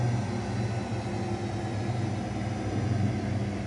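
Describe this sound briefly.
Daewoo DWD-FT1013 front-loading washing machine on its 1000 rpm spin: a steady motor hum and whine as the drum spins fast.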